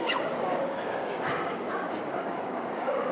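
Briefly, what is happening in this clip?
Many voices chattering in a large dog-show hall, with dogs barking and yipping here and there among them.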